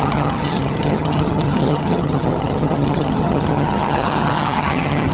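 Wind rush on a bicycle-mounted camera's microphone while riding, with the tyre and engine noise of road traffic alongside, swelling as a vehicle passes about four seconds in. The sound cuts off suddenly near the end.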